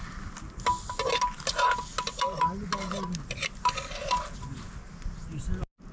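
Irregular metallic clinks, many leaving a short ringing tone, coming in a busy cluster through the middle of the clip and stopping abruptly near the end.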